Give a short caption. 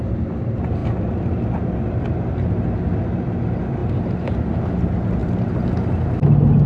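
Pickup truck engine idling, heard from inside the cab as a steady low hum.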